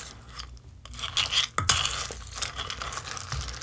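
Spoon stirring crisp cornflakes through milk in a ceramic bowl: a close crackling and rustling of the flakes, with a sharp click about two seconds in.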